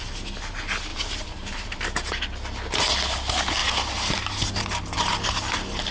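Cardboard packaging being handled: a small white cardboard accessories box lifted out and its flaps folded open, with paper rustling and small clicks and taps, louder from about two and a half seconds in. A low steady hum runs underneath.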